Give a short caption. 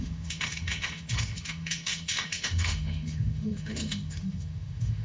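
A Pomeranian's claws scratching and tapping at the gap under a TV stand and on the wooden floor as it paws for a tennis ball stuck beneath, in quick runs of clicks.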